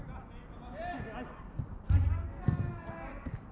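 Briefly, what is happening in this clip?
Footballers shouting to each other across a small-sided pitch, with sharp thuds of the ball being struck.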